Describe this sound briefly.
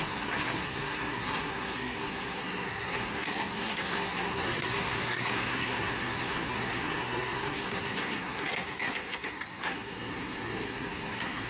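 Kubota KH-027 mini excavator's engine running steadily. Its note rises and shifts now and then as the arm and bucket work.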